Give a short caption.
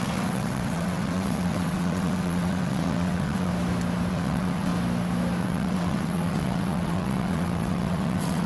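Steady low mechanical hum of a running motor, unchanging in pitch and level.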